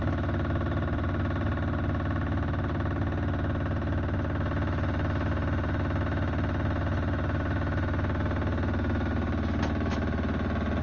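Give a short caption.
An engine running steadily at a constant speed, a level unchanging drone.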